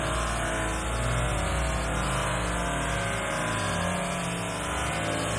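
Small waterfall pouring over a rock ledge and splashing into a pool: a steady, even rush of water.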